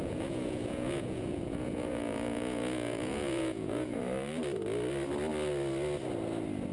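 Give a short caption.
A single-cylinder sport quad (ATV) engine revving hard under race throttle, its pitch climbing and dropping over and over as the rider accelerates, backs off and changes gear, heard close up from the rider's helmet.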